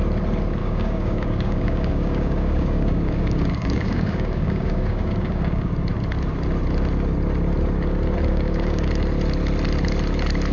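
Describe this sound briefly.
Motorcycle engine running steadily at an even speed while riding, with road and wind noise over it.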